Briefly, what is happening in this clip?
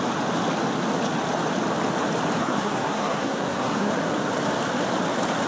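Waterfall cascade: white water rushing over smooth rock close by, a loud, steady, unbroken rush of water.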